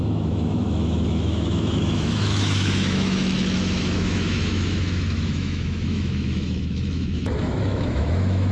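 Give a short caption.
Leopard 2 main battle tanks driving, their V12 diesel engines giving a steady low drone.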